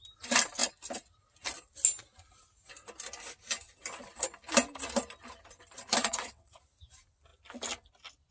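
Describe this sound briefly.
Metal clinks and scrapes from a chainsaw bar being slid into the clamp of an aluminium chainsaw mill and the clamp being worked by hand, with the saw not running.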